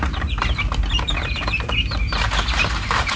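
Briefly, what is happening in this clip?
A flock of young chickens cheeping and peeping continuously in high, rapid calls, with sharp pecking taps on their plastic feed tray and now and then a brief flutter of wings.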